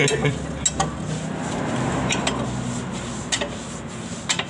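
Sharp metallic clicks, about half a dozen at uneven intervals, some in pairs, as a steel tool levers the brake adjuster through the slot in a truck's drum brake to set the shoes closer to the drum.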